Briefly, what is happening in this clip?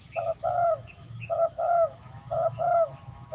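Dove cooing.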